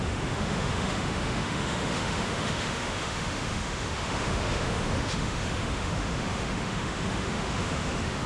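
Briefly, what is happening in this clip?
Black Sea storm surf: heavy waves breaking and washing up the shore in a steady, loud rush.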